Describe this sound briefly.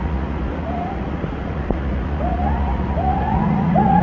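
Film soundtrack of swooping, rising tones over a steady low hum.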